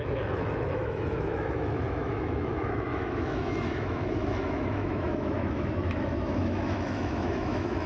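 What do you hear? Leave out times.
An aircraft flying overhead.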